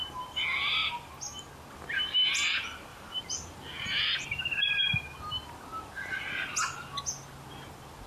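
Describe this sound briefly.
Wild birds chirping and calling in short, scattered phrases over a quiet bush background, with a few sharper chirps standing out.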